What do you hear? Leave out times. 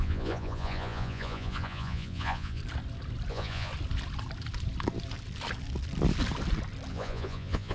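Muddy paddy water sloshing and splashing as a person wades and drags a woven bamboo scoop basket through it, with a few sharper splashes along the way.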